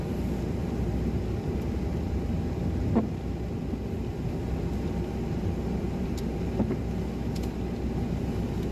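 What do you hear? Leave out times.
Car driving on wet streets, heard from inside the cabin: a steady low rumble of engine and tyre noise.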